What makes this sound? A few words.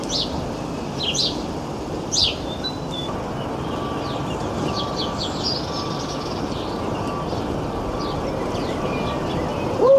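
birds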